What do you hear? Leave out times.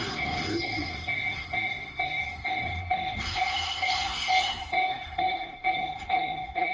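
Container freight wagons rolling past with wheel rumble and clatter, under a Japanese level-crossing warning bell ringing in a steady repeating two-tone beat.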